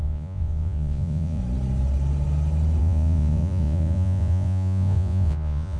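Mazda 1800's four-cylinder engine pulling under acceleration, heard from inside the cabin, its note rising steadily in pitch and loudness, then dropping suddenly with a click near the end.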